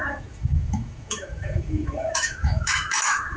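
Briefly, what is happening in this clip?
Scattered sharp clicks and light knocks of hands fitting and tightening parts of a bag filter housing. Short rasping sounds come between them.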